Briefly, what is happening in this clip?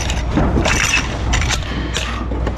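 A coil of collated nails rattling and clicking as it is handled and loaded into the canister magazine of a pneumatic coil nailer. The clicks come irregularly.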